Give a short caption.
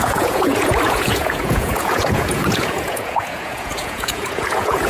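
Shallow river water lapping and sloshing, with light, irregular splashes from a hooked trout fighting near the surface.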